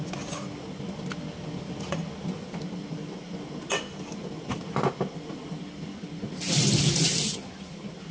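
A metal spoon knocks twice, sharply, against stainless steel bowls, among a few faint clinks. Near the end a tap runs into a stainless steel sink for about a second.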